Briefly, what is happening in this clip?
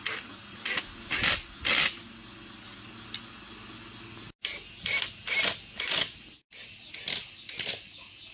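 Sharp, irregular knocks and clacks in short bursts.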